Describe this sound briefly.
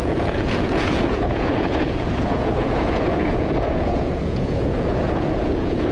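Steady wind rushing over the microphone while snowboarding downhill, mixed with the snowboard sliding and scraping over the snow, swelling and easing through the turns.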